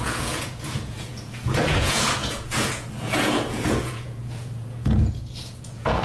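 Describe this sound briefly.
Aluminium-framed glass shower door and frame panels being lifted out and handled: a string of knocks, clatters and rattles.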